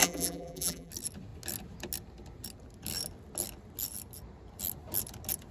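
Socket ratchet clicking in a string of short, sharp, uneven clicks as it is swung back and forth, backing out the bolts that hold the water-pump retainer on an outboard's lower unit.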